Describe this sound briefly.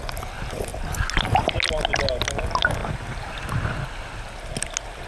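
Water sloshing and gurgling around an action camera held underwater in a rocky river, heard muffled through the housing, with scattered sharp knocks and clicks.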